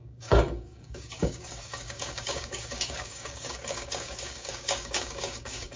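Wire whisk beating thick batter in a stainless steel bowl, the wires clicking and scraping quickly against the metal. About half a second in, a single sharp knock, the loudest sound, as a wooden pepper mill is set down on the countertop.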